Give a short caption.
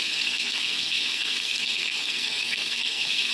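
Koi pond water trickling steadily.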